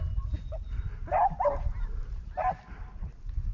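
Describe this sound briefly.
A pack of rabbit-hunting hounds baying on a running rabbit's trail, many voices overlapping at once.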